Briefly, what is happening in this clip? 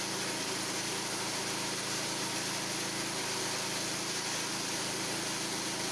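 A 6.5 hp small engine runs steadily at working speed, driving a homemade chainsaw mill's chain lengthwise through a log. The engine drone and the high rasp of the chain cutting wood go on evenly throughout.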